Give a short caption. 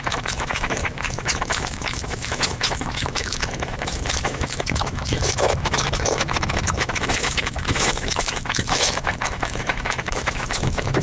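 Close-miked eating sounds: a person chewing and smacking with dense, irregular wet clicks.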